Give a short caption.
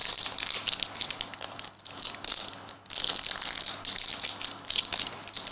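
Foil trading-card pack wrapper being torn open and crinkled, in several irregular crackling bursts.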